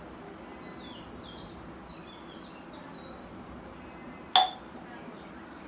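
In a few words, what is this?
steel tumbler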